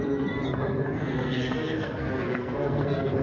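A Shire horse whinnying with a wavering call over the steady murmur of a ringside crowd, with light clinks in between.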